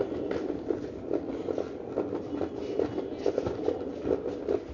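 A child's plastic ride-on toy car rolling across a tiled floor: a steady rumble from its hard wheels, with frequent irregular clicks and rattles.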